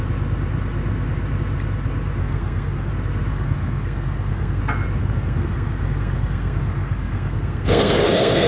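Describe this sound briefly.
The service truck's 135 CFM air compressor runs with a steady low drone.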